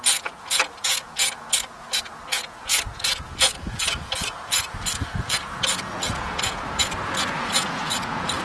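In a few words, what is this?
ratchet wrench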